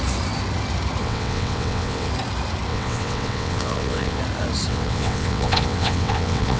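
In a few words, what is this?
road traffic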